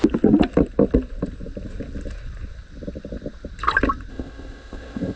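Shallow creek water splashing and gurgling as a hand dips a bluegill into it to release it, heard through a camera held at the waterline, in a quick run of splashes at the start and smaller sloshes after, with a brighter splash about four seconds in.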